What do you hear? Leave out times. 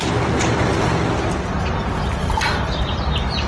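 A steady noise with a few short sharp clicks.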